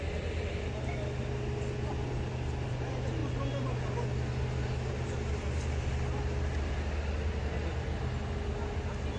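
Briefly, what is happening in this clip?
Busy street ambience: people talking and chattering over a steady low hum of engines and traffic.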